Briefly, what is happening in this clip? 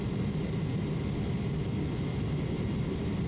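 Steady cabin roar of a Boeing 777-300ER from a seat beside its GE90-115B turbofan, low on approach.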